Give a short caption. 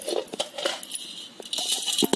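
Scattered clinks and knocks of a stainless-steel mixer-grinder jar being handled as mango pieces go into it.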